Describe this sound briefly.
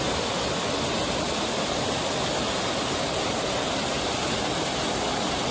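Waterfall and stream rushing steadily over rock ledges, an even wash of water noise.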